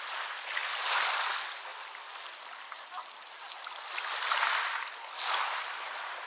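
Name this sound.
ocean waves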